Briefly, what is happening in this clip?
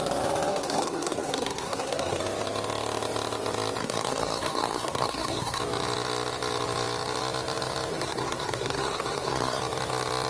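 Chainsaw running while cutting into a small tree trunk.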